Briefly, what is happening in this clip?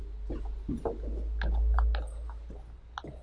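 Footsteps going down tiled stairs and onto a tiled floor: scattered knocks and clicks at an uneven pace.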